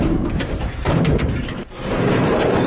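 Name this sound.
canoe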